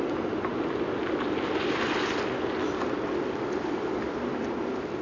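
Steady city street noise: a constant low rumble like distant traffic, with a short swell of hiss about two seconds in.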